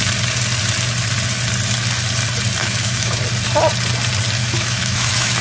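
Spinach, corn, mushrooms and onions sautéing in butter in a non-stick frying pan, a steady sizzling hiss over a low steady hum. A single sharp click about two and a half seconds in.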